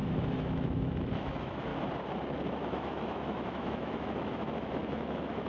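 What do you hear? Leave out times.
Ski boat engine running at speed, around 41 mph.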